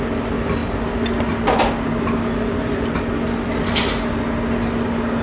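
Light clinks of a utensil against a metal sauté pan as pasta and sauce are spooned out for plating, a couple just under two seconds in and one about four seconds in, over the steady hum of kitchen machinery.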